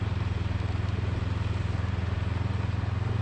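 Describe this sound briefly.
Snowmobile engine running steadily at low revs as the sled travels slowly over packed snow, a constant low hum with no revving.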